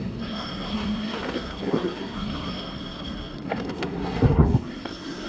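Steady hum of a boat's machinery with wind buffeting the microphone, in a few heavy gusts after the middle.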